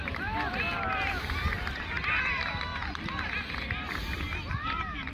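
Indistinct voices of several people calling and shouting across an open soccer field, overlapping and too distant to make out words, over a steady low rumble.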